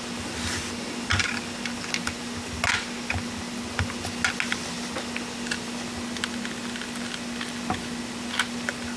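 Irregular small clicks and taps of plastic opening picks being worked between a Samsung Galaxy S5's glass screen and its frame to free the screen from its adhesive, a few sharper clicks among them, over a faint steady hum.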